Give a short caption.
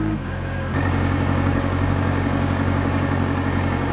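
JCB backhoe loader's diesel engine running under hydraulic load, its note stepping up and down as the arm works the concrete rubble.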